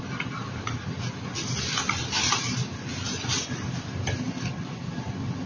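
Metal spoon stirring flour into a wet cookie dough mixture in a bowl: faint, irregular clicks as the spoon knocks the bowl, with a few soft scrapes.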